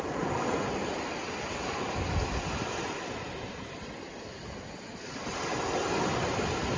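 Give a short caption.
Small ocean waves breaking and washing up a beach of crushed shells and fine shingle.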